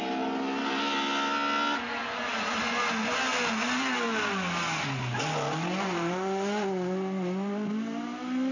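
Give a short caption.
F2000-class rally car engines at hard throttle, several cars in turn: the revs climb steeply and fall again and again, dropping sharply on gear changes and braking.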